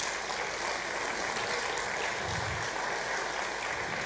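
Congregation applauding: a steady, faint patter of clapping.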